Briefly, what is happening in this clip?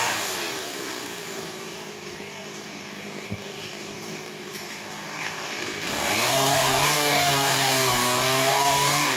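Stihl MS440 two-stroke chainsaw revving up and down in quick repeated blips while limbing branches.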